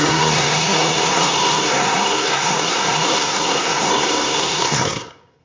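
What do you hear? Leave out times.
Electric starter spinning over a Toyan FS-S100 four-stroke nitro engine.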